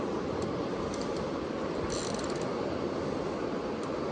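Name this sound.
fishing reel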